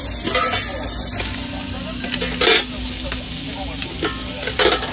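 Food sizzling on a flat-top griddle, under a few sharp clicks and rustles from a plastic spoon and aluminium foil as topping is spread on a bun. The loudest click comes about two and a half seconds in.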